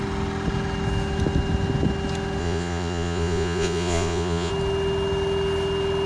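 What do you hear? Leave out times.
Electric blower fan on a 5-inch gauge live steam locomotive's chimney running with a steady hum, drawing the fire.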